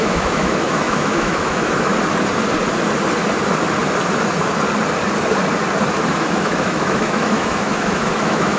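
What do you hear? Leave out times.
Steady rushing of a flowing river.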